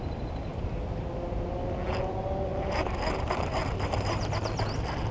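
Baitcasting reel being cranked on a retrieve: a faint rising gear whine, then rapid clicking from about three seconds in.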